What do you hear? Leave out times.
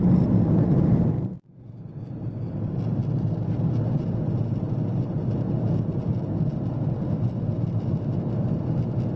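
Boeing 777 cabin noise: the steady, loud roar of the engines and airflow heard from a window seat.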